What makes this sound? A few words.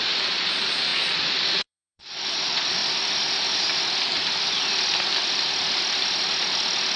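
rushing noise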